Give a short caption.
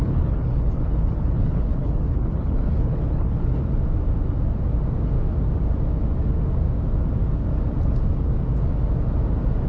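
Steady low drone inside the cab of a Mercedes Actros truck cruising on a motorway: engine and tyre-on-road noise.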